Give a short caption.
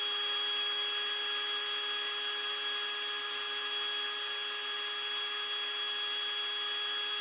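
Parkside X12V Performance 12 V brushless drill-driver running without load in first (low) gear, chuck at about 370 rpm.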